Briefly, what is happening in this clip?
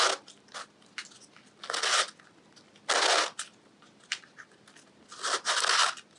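3D-printed twisty puzzle being turned by hand, its plastic pieces scraping against each other with each twist.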